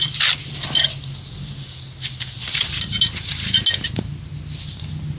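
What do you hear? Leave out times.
Hoof nippers cutting through the hoof wall of a horse's front hoof.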